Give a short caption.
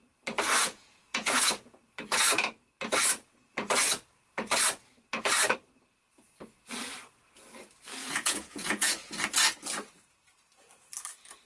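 Hand plane taking shavings off a small board held in a bench vise.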